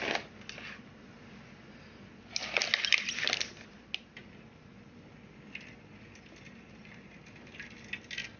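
Metal springform pan knocking and clinking against a glass pie dish on a metal baking tray as it is set in place, loudest about two and a half seconds in. Then water from a kettle pours faintly into the glass dish for a water bath.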